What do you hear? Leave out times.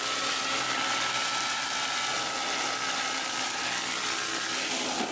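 Electric 450-size fixed-pitch RC helicopter with a direct-drive main rotor running in flight, its rotor whir growing louder as it comes close.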